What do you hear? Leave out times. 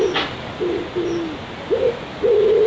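A pigeon cooing: about three phrases of several low coos each, some notes drawn out longer than others.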